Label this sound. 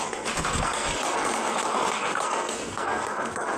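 applause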